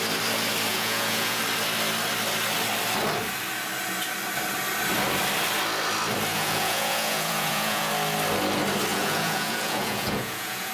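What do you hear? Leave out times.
Corded reciprocating saw cutting through the tub wall, its motor and blade running steadily with the pitch shifting now and then. A shop vacuum runs alongside it, pulling the dust off at the blade.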